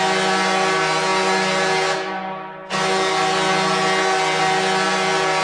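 Detroit Red Wings goal horn sounding in two long, steady blasts: the first fades out about two seconds in, and the second starts under a second later and holds.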